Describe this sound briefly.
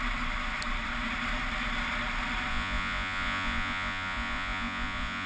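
Rushing wind on an action camera's microphone with the hiss of skis on groomed snow during a fast downhill ski run.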